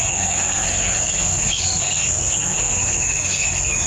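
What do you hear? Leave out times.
Steady high-pitched drone of insects.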